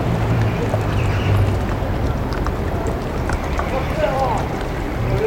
Harbor at twilight with fishermen birds and boats. ORTF with Oktava Mics.
By Jérome NOIROT & Clément Lemariey - SATIS Dpt University of Provence
16 March 2012, 19:00